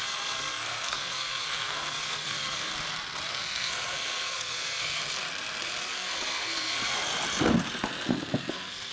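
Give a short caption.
K'NEX model V6 engine with a Roots-type supercharger running.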